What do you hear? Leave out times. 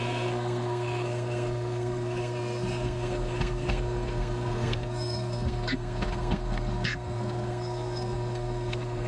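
Small benchtop metal lathe running steadily with a low hum, spinning a pool cue.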